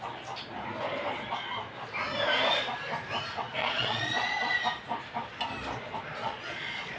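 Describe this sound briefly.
Chickens clucking repeatedly.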